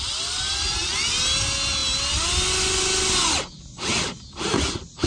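Power drill spinning a long bit into the trailer roof's sheet metal and plywood. Its motor whine rises in pitch, holds steady, then stops suddenly after about three and a half seconds. It is followed by a few short bursts of drilling.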